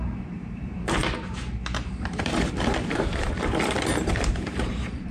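Small hard objects clicking and rattling as they are handled: a sharp click about a second in, then a quick, irregular patter of clicks that thins out near the end, like rummaging through loose small metal parts.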